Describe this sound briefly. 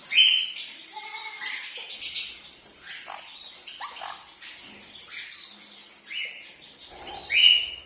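Sun conures chirping and calling, with a string of short calls that slide downward in pitch.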